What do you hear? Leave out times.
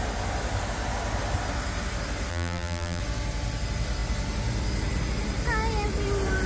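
Twin Otter seaplane's turboprop engines running with a loud, steady drone, heard from inside the cabin.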